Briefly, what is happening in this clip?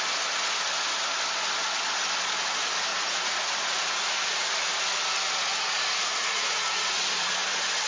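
Kubota ARN460 rice combine harvester running at a steady working pace while cutting rice and crawling on its tracks through a waterlogged paddy. Its diesel engine and machinery give an even drone with a constant low hum.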